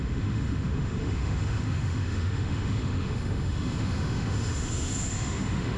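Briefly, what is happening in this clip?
Double-stack intermodal container train rolling past: a steady rumble of steel wheels on rail.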